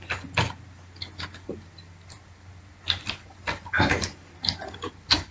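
Computer keyboard keystrokes: about a dozen separate soft key presses at an uneven pace, several close together about four seconds in, as Enter is pressed to step through the entry fields.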